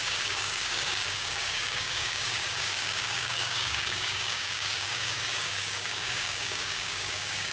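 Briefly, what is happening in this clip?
Pucuk miding fern shoots frying in hot oil in a metal wok: a steady sizzle throughout.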